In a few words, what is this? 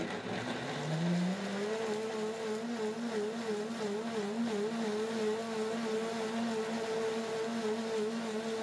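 blender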